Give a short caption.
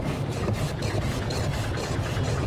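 A block of ice pushed back and forth by hand across the blade of a wooden ice-shaving box, shaving ice for a shaved-ice dessert.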